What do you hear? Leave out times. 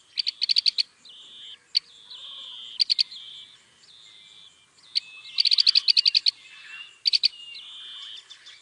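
Green bee-eaters calling: bursts of short, rapid trilled chirps, high-pitched and repeated.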